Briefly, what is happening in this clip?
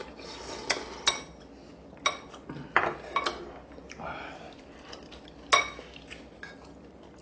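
Cutlery clinking and tapping against bowls and plates while eating.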